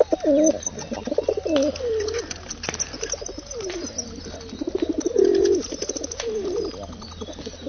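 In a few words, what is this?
pigeon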